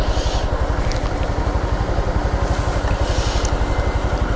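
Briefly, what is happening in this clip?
Motorcycle engine idling steadily, an even low putter.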